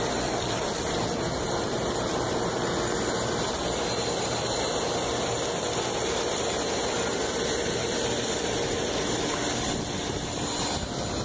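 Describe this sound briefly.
Large rooftop HVAC equipment running: a steady, even drone of fan noise with a low hum underneath.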